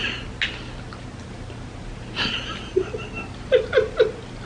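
A woman picking meat from a cracked crab leg with her fingers: a few sharp clicks of shell and some breathing, then, about three and a half seconds in, a short quiet giggle of three quick notes.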